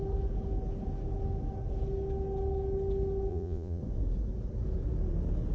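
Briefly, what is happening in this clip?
Steady low rumble of outdoor background noise.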